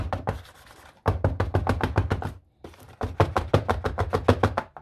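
A foil-lined box of freshly poured chocolate rapped rapidly against a kitchen countertop, about seven knocks a second in several runs with short pauses, to settle and level the chocolate.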